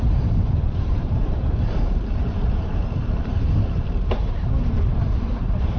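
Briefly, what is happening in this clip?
Wind buffeting the microphone of a camera on a moving bicycle: a steady low rumble.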